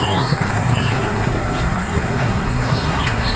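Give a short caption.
Small birds chirping repeatedly, short rising-and-falling chirps scattered through, over a steady low rumble.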